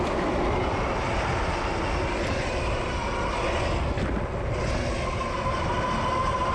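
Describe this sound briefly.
Riding noise from a Super73 ZX electric bike in traffic. A heavy, steady wind rumble sits on the microphone.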